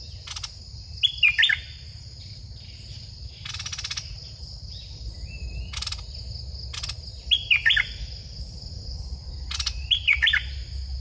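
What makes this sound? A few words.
bulbul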